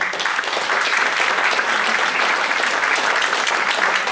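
Audience applauding, breaking out suddenly a moment in and holding steady.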